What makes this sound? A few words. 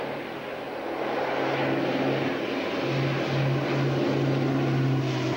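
propeller airplane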